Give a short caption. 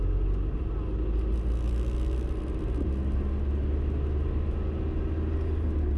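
A vehicle driving along: a steady engine and road rumble whose pitch rises and falls a few times as it speeds up and slows.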